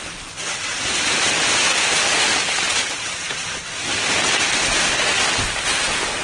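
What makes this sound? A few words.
plastic wrapping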